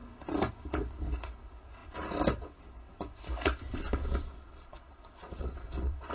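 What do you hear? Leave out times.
Scissors cutting through printed fabric along the edge of a cardboard pattern: irregular snips, mixed with the rustle and scrape of the fabric and cardboard being shifted on the table.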